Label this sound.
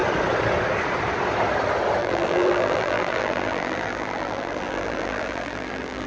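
traffic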